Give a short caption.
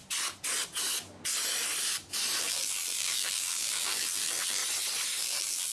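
Compressed-air blow gun blasting dirt and debris out of the fuel pump access area: several short blasts.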